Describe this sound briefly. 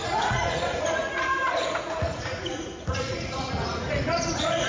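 Basketball game in a gym.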